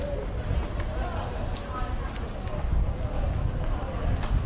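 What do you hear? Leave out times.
Footsteps of someone walking on stone paving, a steady stride of shoe strikes, with indistinct voices in the background.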